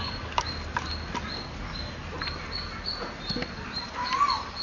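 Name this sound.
crow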